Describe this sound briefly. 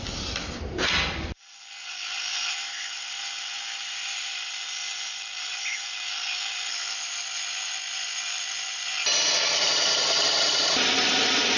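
Hands rubbing and sliding leather and a cardboard template over a workbench, with several sharp taps and knocks.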